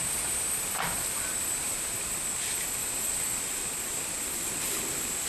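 Cicadas droning steadily in a high-pitched chorus. Two short knocks come about a third of half a second in and just over half a second in, the second one louder.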